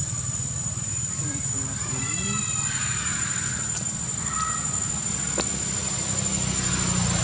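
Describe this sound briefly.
Outdoor background of a steady low rumble from distant traffic.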